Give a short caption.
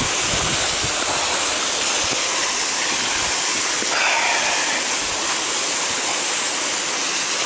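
Steady rush of a waterfall, with scattered clicks and knocks of the rope and metal abseiling gear close by.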